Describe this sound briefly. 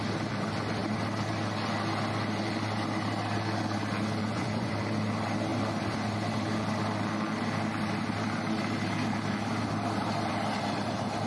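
Westland Sea King helicopter hovering low, its rotor and turbines making a loud, steady drone that holds level throughout.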